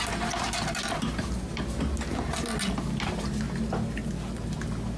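Light, irregular plastic clicks and rattles from a treat-dispensing drum toy as a chihuahua noses and paws it round on its chopstick axle, treats rattling inside. The clatter thins out after about four seconds.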